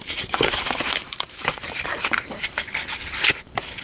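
Cardboard backing card being peeled and torn away from a plastic blister pack, with irregular crackles and crinkles of the card and plastic. A louder crackle comes about three seconds in.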